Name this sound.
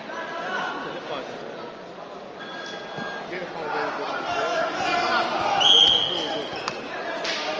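whistle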